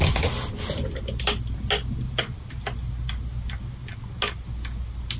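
Wooden craft stick stirring thinned acrylic paint in a plastic cup, knocking against the cup's side: faint, irregular light clicks, about two a second.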